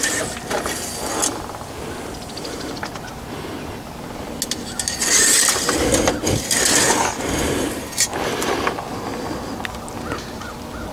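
Oil dipstick being slid into its tube and drawn out again to read the level: faint metal scraping, light clicks and hand rustle, busiest a few seconds in.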